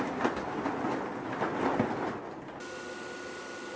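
Plastic ball-pit balls clattering and rattling as a dog moves among them, for nearly three seconds. Then a sudden change to a steady hum with a high steady whine.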